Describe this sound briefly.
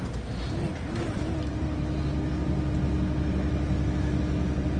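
Steady engine and road noise of a vehicle being driven.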